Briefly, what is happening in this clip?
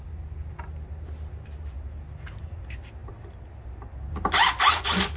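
Cordless impact driver backing screws out of a wooden bench upright, in three short, choppy bursts.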